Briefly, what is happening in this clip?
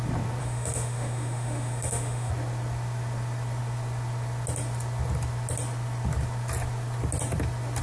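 Sharp clicks from a computer mouse and keyboard, about a dozen scattered through the stretch, some in quick pairs, over a steady low hum.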